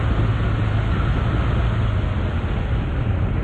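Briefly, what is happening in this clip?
Steady driving noise of a moving vehicle picked up by its dashcam: tyre and road noise with a low engine drone.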